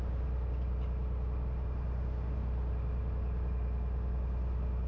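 An engine running steadily: a deep, even hum that holds unchanged, with a thin steady tone above it.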